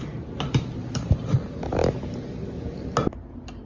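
Manual hand-held can opener clicking and ticking irregularly as it is worked around the rim of a tin can, with one sharper click near the end.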